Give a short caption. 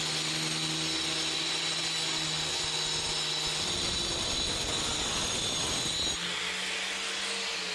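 Handheld electric stone cutter with a diamond blade ripping lengthwise through a 2.5-inch granite strip.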